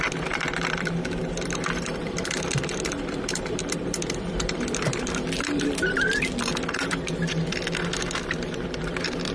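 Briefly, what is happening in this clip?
Scattered small clicks and taps of hands working on a wooden toy kitchen's panels and fittings.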